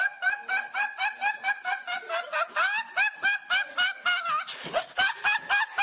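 A young man laughing uncontrollably, a high-pitched, wheezing laugh in rapid, even bursts of about four a second, with a short catch for breath near the middle.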